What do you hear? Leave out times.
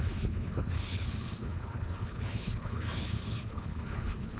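Evening insect chorus of crickets: a steady high-pitched trilling, with louder chirps coming and going over it, and a low rumble underneath.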